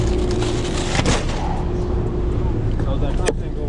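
A plastic-wrapped case of bottled water being handled, with crackles about half a second in and a sharp click a little before the end, over a steady low rumble.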